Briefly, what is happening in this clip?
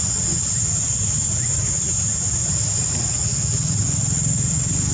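A steady high-pitched drone of insects, with a low rumble underneath.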